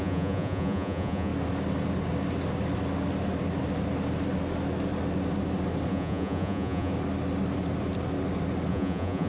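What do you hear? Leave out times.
Vögele asphalt paver's diesel engine running steadily at close range: a constant low engine drone with a steady hum in it and no change in speed.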